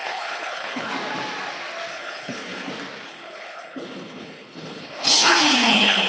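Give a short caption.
A basketball being dribbled on a hardwood court, with sneakers squeaking and crowd chatter echoing through a large arena.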